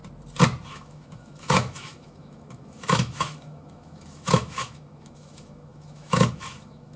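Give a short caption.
Kitchen knife slicing vegetables by hand on a wooden cutting board.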